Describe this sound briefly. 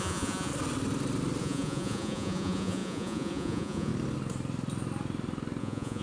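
A bus horn sounded in a quick series of short toots.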